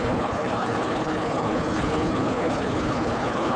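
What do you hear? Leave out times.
A river cruise boat's engine running steadily, heard from inside the boat as a constant hum under a wash of noise.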